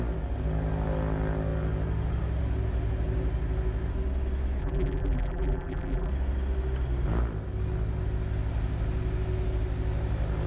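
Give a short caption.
Heavy diesel engines of a tandem dump truck and a CAT AP655F asphalt paver running steadily while the raised dump box empties asphalt into the paver's hopper. The engine sound shifts abruptly a few times.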